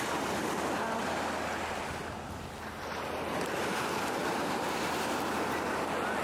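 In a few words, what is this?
wind and water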